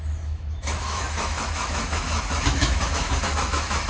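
Hyundai race car's engine turning over on its starter without firing: a fast, even cranking chatter that starts suddenly about a second in.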